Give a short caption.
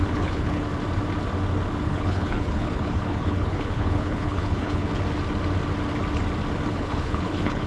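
A motor running steadily, a constant engine hum with a few faint clicks over it.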